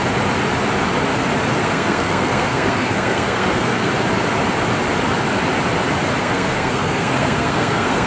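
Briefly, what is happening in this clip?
Creek water rushing steadily over a wide, low cascade of stepped rock ledges.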